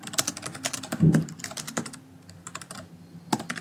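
Typing on a laptop's low-profile keyboard: quick runs of key clicks, a brief pause a little past halfway, then a few more keystrokes that stop shortly before the end.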